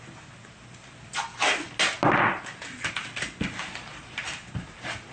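Blue painter's tape ripped off the roll in a few quick rasping pulls, loudest about two seconds in, followed by light taps and rustles as it is pressed down.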